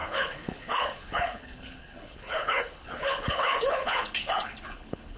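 Husky panting hard and fast, about three pants a second, with a short lull about one and a half seconds in.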